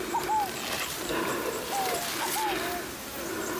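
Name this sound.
bird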